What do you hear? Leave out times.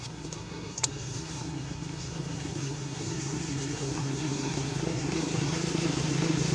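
A passing motor vehicle.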